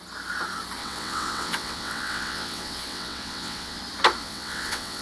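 Steady outdoor background hiss with soft swells, broken by one sharp click about four seconds in.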